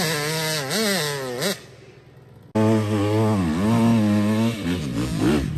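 Dirt bike engine revving up and down with the throttle as it climbs a sandy slope. The sound drops away suddenly after about two seconds, then picks up about a second later with another stretch of revving.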